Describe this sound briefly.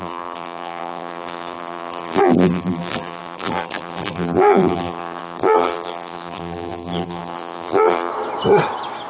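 A dog barking.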